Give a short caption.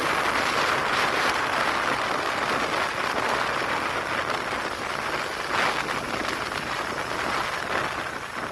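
Steady rushing road and wind noise from a slowly moving vehicle recording the street.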